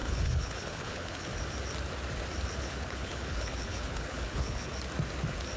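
Gas hissing steadily out of a glass bottle of homemade, naturally carbonated ginger beer as its cap is slowly loosened. The hiss is the sign of pressure built up by fermentation inside the bottle.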